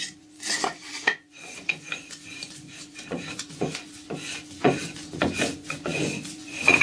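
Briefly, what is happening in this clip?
Irregular metal-on-metal clanks, clicks and scraping as a chuck key works a heavy three-jaw chuck loose from a Colchester lathe's spindle, over a steady low hum.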